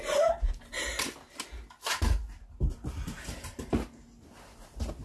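A few separate dull thumps and knocks as a stuffed dummy in an office chair is hit and handled, the loudest about one and a half seconds in.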